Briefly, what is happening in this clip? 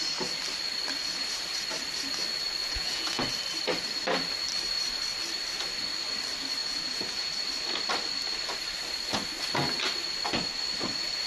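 A steady high-pitched insect drone, like a cicada or cricket, on one unbroken note.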